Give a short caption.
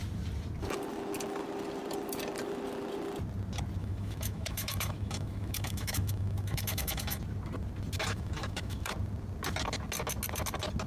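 Metal clinks, knocks and scrapes as a steel cylinder-mower frame is handled and the nuts and bolts on its side plate are undone with hand tools. Many sharp clicks come irregularly throughout.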